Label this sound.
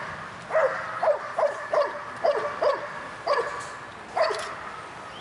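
dog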